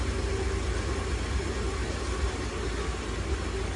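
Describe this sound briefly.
A vehicle engine idling steadily.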